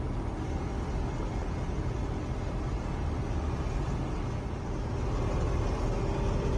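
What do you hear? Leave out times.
John Deere 6600 combine running under load while harvesting soybeans, heard from inside the cab: a steady engine and threshing drone.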